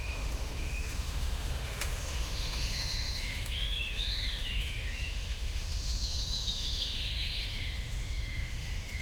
Sielsian Park, Chorzów, Siemianowice - park ambience /w light rain
Śląski Park Kultury, Silesian Park, ambience within park, deep drone from rush hour traffic far away, a few cyclists passing by
(Sony PCM D50, DPA4060)
Chorzów, Poland